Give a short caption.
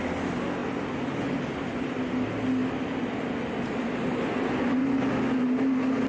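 Bus engine running close by with a steady low hum.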